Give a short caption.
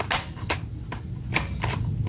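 Homemade paper rifle's charging handle and action being worked by hand: a run of small, irregular clicks and taps of paper parts.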